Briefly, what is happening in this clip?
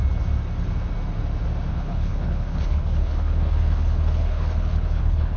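Wright StreetDeck double-decker bus heard from inside the upper deck: a deep engine drone under hard driving that swells and eases several times as the bus accelerates and backs off, with occasional light interior rattles.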